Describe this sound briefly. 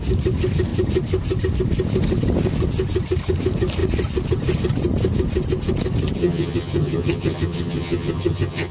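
Small outrigger boat engine running steadily at low revs, a rapid even putter, over a low rumble of wind and water.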